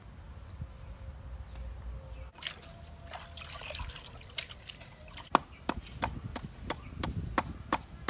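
Wooden pestle pounding in a clay mortar: a run of about nine sharp knocks, roughly three a second, starting about halfway through, over a steady low rumble.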